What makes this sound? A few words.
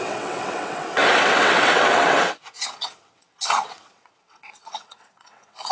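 blowtorch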